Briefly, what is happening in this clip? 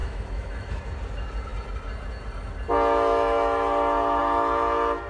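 CSX freight diesel locomotives rumbling as they pull away.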